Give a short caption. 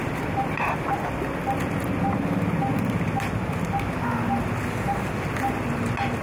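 Open wood fire crackling under a cooking pot.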